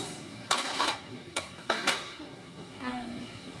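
Metal serving tongs clinking against stainless steel buffet trays and a plate while food is picked up. There are about five sharp clinks in the first two seconds, then a brief voice near the end.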